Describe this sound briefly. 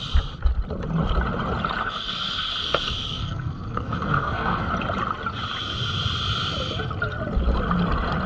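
Diver breathing through an open-circuit scuba regulator underwater.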